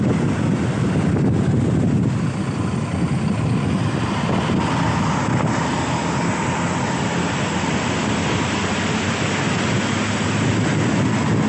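Road noise at speed close behind and then alongside an intercity coach bus: a steady low rumble of engine and tyres, with wind rushing over the microphone.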